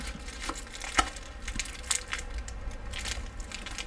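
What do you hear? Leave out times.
Plastic packaging crinkling and crackling in irregular short bursts as a wrapped stick of uncured pepperoni is being cut into, with a few sharper crackles along the way.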